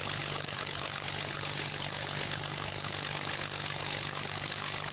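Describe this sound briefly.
Rolls-Royce Merlin liquid-cooled V12 aero engine running at a steady, unchanging speed.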